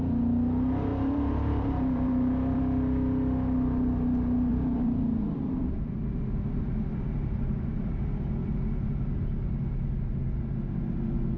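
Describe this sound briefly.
1968 Dodge Dart drag car's small-block Mopar V8 heard from inside the cabin while driving.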